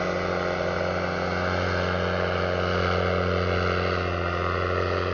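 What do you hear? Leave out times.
Paramotor engine and propeller running at takeoff power, its pitch sliding slowly lower as the aircraft climbs away.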